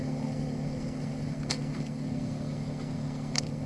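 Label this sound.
hum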